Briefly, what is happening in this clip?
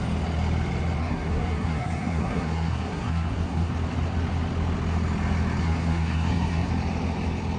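Engines of lifted pickup trucks running as the trucks creep past, giving a steady low rumble.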